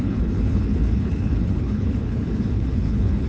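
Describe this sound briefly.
Jet airliner cabin noise heard from a window seat during the landing: a loud, steady low rumble of engines and rushing air as the plane comes down over the airfield and onto the runway.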